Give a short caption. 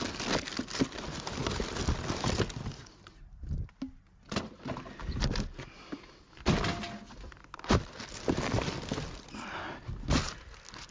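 Rummaging through bags of rubbish in a dumpster: plastic rustling.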